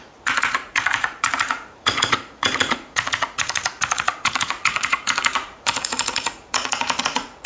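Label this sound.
mechanical keyboard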